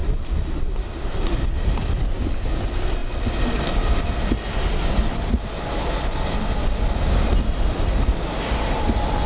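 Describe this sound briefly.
Wind rumbling on the camera microphone over city street noise.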